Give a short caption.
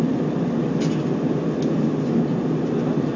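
Airbus A320 climbing after takeoff: a steady, even roar of engines and airflow, with a few faint clicks.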